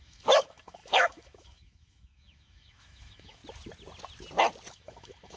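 A corgi giving three short, sharp barks, two in quick succession near the start and one more about four seconds in, aimed at water bubbling up from a sump pump discharge.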